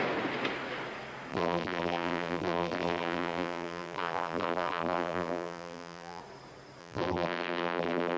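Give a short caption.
Shelling: a string of sudden blasts, each trailing off in a long echoing rumble, some coming in quick clusters.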